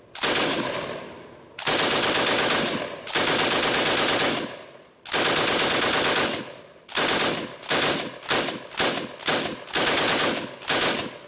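Pan-fed Lewis machine gun firing full-auto on a range: four long bursts of about a second each, then a quick string of about nine short bursts.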